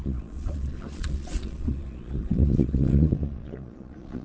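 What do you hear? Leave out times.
Wind on the microphone and water lapping against a bass boat's hull, a steady low rumble, with scattered small clicks and knocks of rods and reels on the deck.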